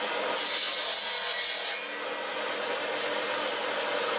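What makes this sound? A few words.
table saw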